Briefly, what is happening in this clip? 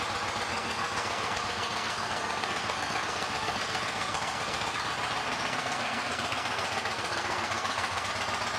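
A few light clicks.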